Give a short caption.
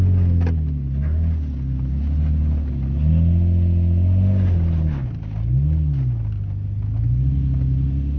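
Toyota Tacoma's engine heard from inside the cab, its revs rising and falling again and again as the truck crawls up a steep rocky trail.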